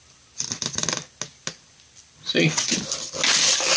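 A cardboard product box being handled, with a few faint rustles and scrapes about a second in and louder rustling near the end.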